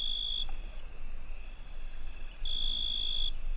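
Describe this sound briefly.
Night chorus of crickets trilling steadily.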